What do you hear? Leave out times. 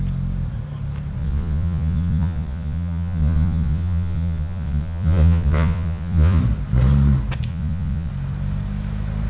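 Porsche 991.2 GT3 RS's 4.0-litre flat-six running through an iPE straight-pipe exhaust at low speed, its pitch rising and falling with throttle blips.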